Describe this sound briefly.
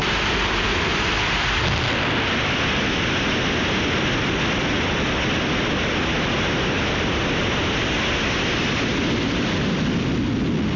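Soyuz-2.1b rocket's first-stage engines (four strap-on boosters plus the core stage, burning kerosene and liquid oxygen) firing at ignition and liftoff: a loud, continuous rushing noise of rocket exhaust.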